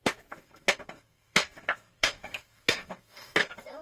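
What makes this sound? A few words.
knocking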